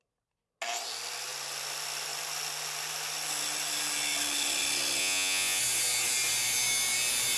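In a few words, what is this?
angle grinder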